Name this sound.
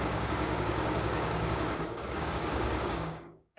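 sewing machine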